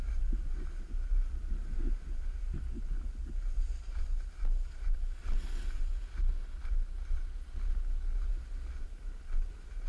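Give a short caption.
Wind buffeting the microphone of a camera moving down a ski slope, a heavy fluttering rumble, over the steady hiss of sliding on packed snow.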